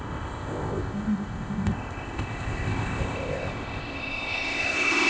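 A motor vehicle passing by over a steady low rumble. Its high whine grows louder and drops in pitch near the end as it goes past.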